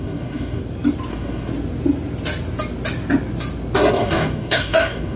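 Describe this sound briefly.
Metal scrapers clinking and scraping on the steel cold plate of a rolled ice cream maker as the frozen base is spread thin.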